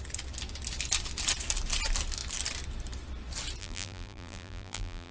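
A Pokémon booster pack's foil wrapper being torn open and crinkled in the hands, a dense crackling for the first two to three seconds and a shorter crinkle a little later.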